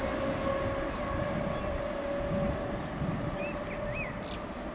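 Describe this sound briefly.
ÖBB class 1144 electric locomotive pulling away with its train: a steady two-note electric whine, the lower note slowly rising, with running noise that fades as it recedes.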